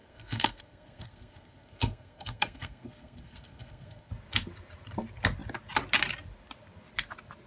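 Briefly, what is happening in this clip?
Irregular clicks, scrapes and rubbing as a Huawei Nova 7 5G smartphone's display is pried loose from its frame by hand. A few sharper clicks stand out among the quieter scratching.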